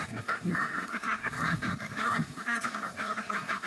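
A few white domestic ducks quacking, many short calls in quick succession. A bump of handling noise comes at the very start.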